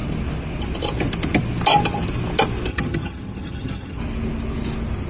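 A run of sharp small clicks and clinks, loudest twice a little past one and a half and two and a half seconds in, from alligator-clip test leads being handled and clipped onto a pulled EFI main relay.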